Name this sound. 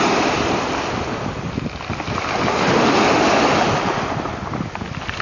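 ocean waves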